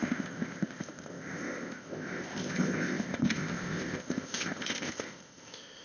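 Rustling and scattered light knocks of handling: a landing net with a pike in it lifted from the water and carried through bankside ivy and brush. The noise dies away near the end.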